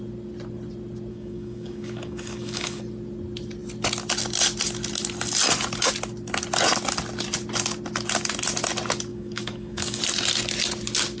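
Foil wrapper of a Panini Prizm baseball card pack being torn open and crinkled by hand. It comes as a run of crackling rips, starting about three and a half seconds in and stopping shortly before the end.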